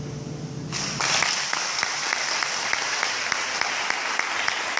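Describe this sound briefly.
The last acoustic guitar chord rings out and dies away.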